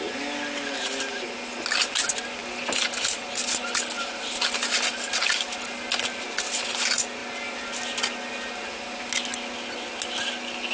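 Plastic model-kit runners handled and shuffled on a tile floor: irregular light clicks and clattering of plastic on plastic and tile, in two spells with a short lull in the middle.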